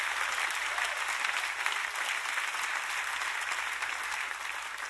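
Congregation applauding steadily, a dense clatter of many hands that thins out near the end.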